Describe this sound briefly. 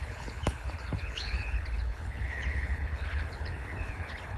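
Outdoor rural ambience: birds chirping and calling on and off over a steady low rumble.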